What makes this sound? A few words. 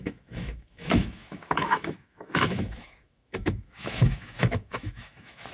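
vehicle engine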